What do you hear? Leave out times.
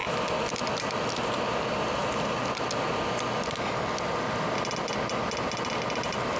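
Small clicks, taps and rattles of handling at a repair bench over a steady hiss.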